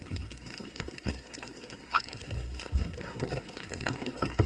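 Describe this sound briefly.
Underwater reef ambience, heard through an underwater microphone: irregular gurgling and sloshing water with low surges, plus many brief scattered clicks.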